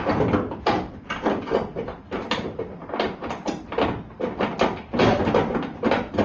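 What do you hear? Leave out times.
A hand tool scraping and rubbing against the bare sheet metal of a Datsun 521 truck cab in many quick, irregular strokes, while surface rust is cleaned off.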